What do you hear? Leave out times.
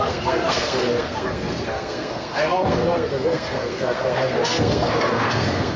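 Bowling alley noise: people talking among themselves, with sharp clatters of bowling pins and balls from the lanes cutting in now and then.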